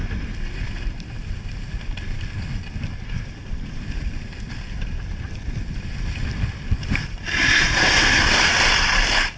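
Skis running over groomed snow, a steady rumbling hiss with wind on the microphone. About seven and a half seconds in, a much louder scraping hiss for about two seconds that cuts off abruptly, as the skis carve hard, then a sharp knock near the end.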